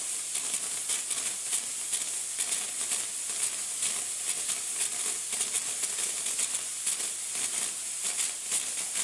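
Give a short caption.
Gaggia Classic Pro espresso machine steam wand blowing steam into a towel: a steady hiss with a fine crackle running through it.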